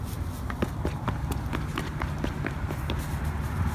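A toddler's quick running footsteps: a string of light taps, about four a second, that stops about three seconds in, over a low steady rumble.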